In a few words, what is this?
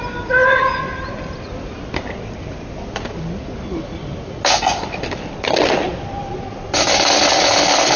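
drill commands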